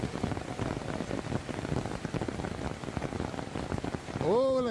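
Steady rain, many fine drops pattering close to the microphone. Near the end a pitched, wavering call rises and falls in short repeated arches over the rain.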